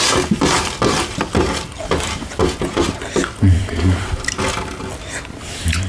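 Close-up chewing of crisp ghost pepper snack flakes: a run of quick, irregular crunches, with a closed-mouth "hmm, hmm" hum about three and a half seconds in.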